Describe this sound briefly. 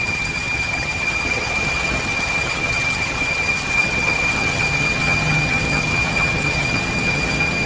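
A steady hiss with a thin, high, whistle-like tone held throughout.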